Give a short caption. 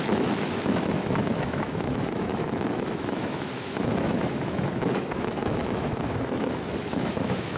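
Fireworks display: aerial shells bursting one over another in a continuous barrage of bangs and crackling, with no pause.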